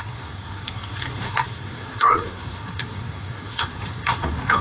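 Four sharp metal clinks of tools on the bus's brake parts, spaced about a second apart, two of them ringing briefly, over a steady low hum.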